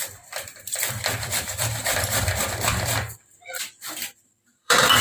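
Cauliflower being grated on a metal box grater: a few scrapes, then a run of quick grating strokes for about two and a half seconds, with a short louder burst of noise near the end.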